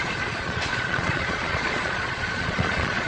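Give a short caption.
Two passenger trains running side by side on parallel tracks, heard from an open coach doorway: a steady loud rumble and rush of wheels on rails with light clatter, and a steady high-pitched whine.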